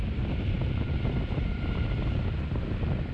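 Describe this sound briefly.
Wind rushing over the camera microphone of a mountain bike coasting downhill on asphalt, a steady noise.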